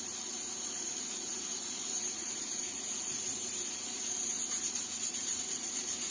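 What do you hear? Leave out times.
Aluminium pressure cooker on a gas burner venting steam through its weight valve in a loud, steady hiss: the cooker's whistle, the sign that full pressure has been reached with the dal cooking inside.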